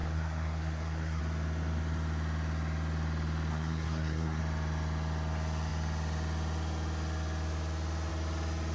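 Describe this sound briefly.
The engine of a work machine running steadily at idle.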